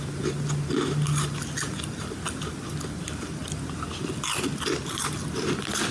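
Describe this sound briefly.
Close-up biting and chewing of a crunchy pickle.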